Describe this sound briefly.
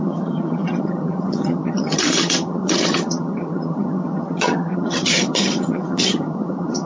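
Kitchen tongs clicking and tapping against an air fryer basket and a plate as cooked chicken wings are lifted out, a handful of light clacks.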